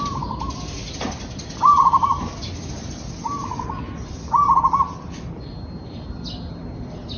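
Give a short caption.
Zebra dove calling.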